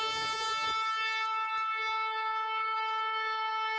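One long horn blast: a brief lower note slides up into a single steady, bright note, held for about four seconds before it cuts off suddenly.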